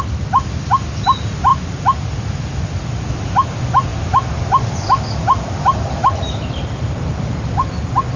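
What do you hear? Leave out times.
White-breasted waterhen calling.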